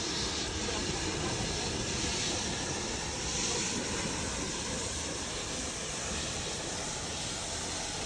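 Small narrow-gauge NA-class steam tank locomotive moving off along the track, with a steady hiss of steam over its running.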